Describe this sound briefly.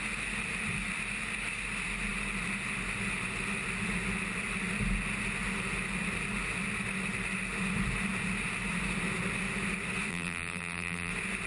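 Car cruising at highway speed: steady engine, tyre and wind noise with a few short thumps.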